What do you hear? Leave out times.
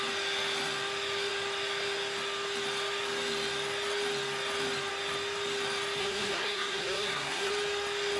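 Electric hand mixer running steadily at one speed, its beaters whipping cream-cheese frosting in a glass bowl: an even motor hum and whir.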